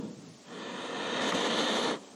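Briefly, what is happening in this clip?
Drift Ghost XL action camera beeping as it is switched on.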